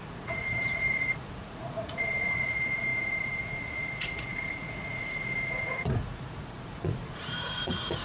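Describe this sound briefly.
Tonka Cranemaster RC toy crane's electric motors whining as it works the clamshell grab and moves the boom: a brief high steady whine.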